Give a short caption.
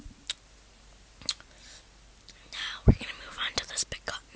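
Close-mic ASMR mouth sounds from chewing a soft banana marshmallow, with a quick run of wet clicks.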